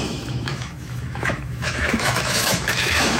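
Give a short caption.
Two-week-old American bully puppies stirring in their bedding.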